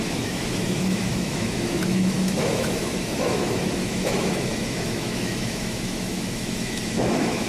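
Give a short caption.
Steady mechanical hum of a beam welding machine.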